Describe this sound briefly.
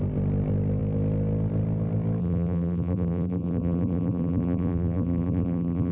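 Triumph Speed 400's single-cylinder engine and exhaust under hard acceleration, heard from the rider's seat. The exhaust note climbs in pitch through each gear and drops sharply at every upshift, several times.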